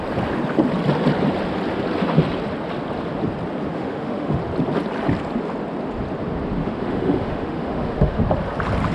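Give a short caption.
Fast river current rushing around a kayak running a riffle, with paddle blades splashing in and out of the water now and then.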